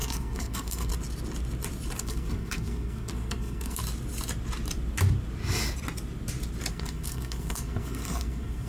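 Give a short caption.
Clicking and ticking of rigid plastic card top loaders and sleeves being handled.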